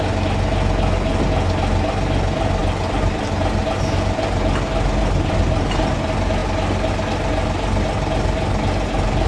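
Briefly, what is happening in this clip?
Guy Arab LUF single-decker's underfloor diesel engine running steadily, heard from inside the driver's cab, with a steady whine above the low engine note and a few light clicks.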